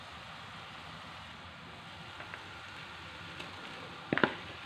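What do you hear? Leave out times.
Grated carrots sizzling in butter and olive oil in a nonstick pan while drained rice is added and stirred in with a wooden spoon to toast it for pilaf.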